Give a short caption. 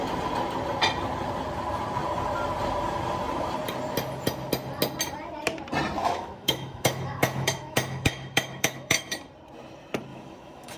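Workshop machinery running with a steady hum.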